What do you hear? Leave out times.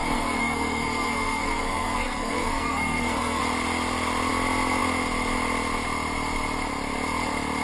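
Suzuki DR-Z400 single-cylinder four-stroke dirt bike engine running steadily on a trail ride, its revs rising and falling slightly, heard from a helmet-mounted camera.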